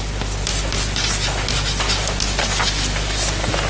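Chalk writing on a chalkboard: a series of light, irregular taps and short scratches as the figures are written.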